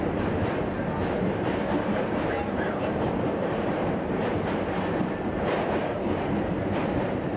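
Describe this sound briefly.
R68 subway train running over a steel bridge, heard from inside the front car: a loud, steady rumble of wheels on rails, with scattered clicks from the track.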